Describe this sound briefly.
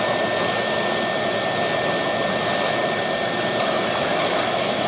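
Hot-air rework station blowing a steady stream of hot air onto a charging port's solder joints on a phone circuit board, heating them toward reflow. An even airflow hiss with a thin steady whine under it.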